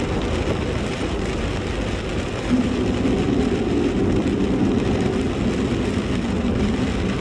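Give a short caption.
Car driving on a rain-soaked road, heard from inside the cabin: a steady hiss of tyres on wet pavement and rain on the windshield.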